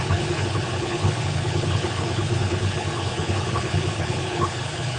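FLSun V400 delta 3D printer printing at high speed: its stepper motors give a steady mechanical hum with quick, shifting tones as the effector darts about.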